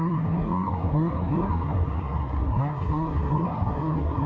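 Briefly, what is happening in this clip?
Snowmobile engine running under way, its pitch rising and falling quickly and continually as the throttle and load change.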